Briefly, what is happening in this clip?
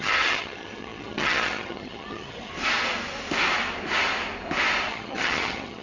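Exhaust of a Soviet Em-class 0-10-0 steam locomotive chuffing at slow speed.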